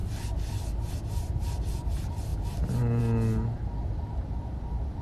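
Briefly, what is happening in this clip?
Steady road and engine rumble inside a moving car's cabin.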